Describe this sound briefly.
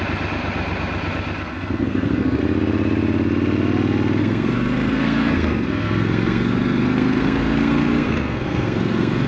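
Triumph Scrambler 1200 XC's parallel-twin engine idling steadily at a standstill.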